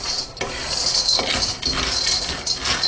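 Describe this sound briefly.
Raw peanuts being dry-roasted in a dry metal wok and stirred with a wooden spatula: the nuts rattle and the spatula scrapes against the pan in a run of irregular strokes.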